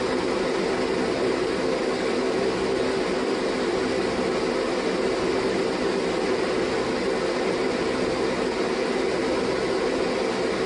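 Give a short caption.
Steady machine noise, a fan-like whir that runs unchanged, with no distinct clicks or other events.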